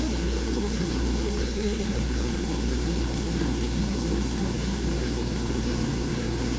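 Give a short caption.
A steady low hum with an even hiss over it, unchanging throughout.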